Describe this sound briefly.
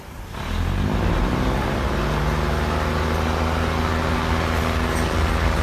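RHN diesel railcar's engine opening up as the train pulls away.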